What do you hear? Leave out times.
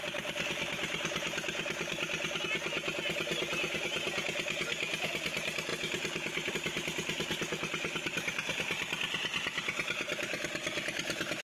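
Old 16 hp Petter diesel engine running steadily with a fast, even firing beat while it drives a tubewell water pump.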